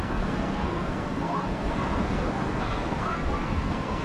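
Steady surf breaking on a sandy beach, with wind buffeting the microphone as a low rumble. Faint distant voices of people call out over it now and then.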